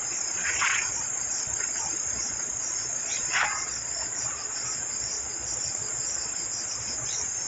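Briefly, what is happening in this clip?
Crickets and other insects singing in a steady, high-pitched chorus with a fast pulse. A few short sharp snaps or ticks stand out over it.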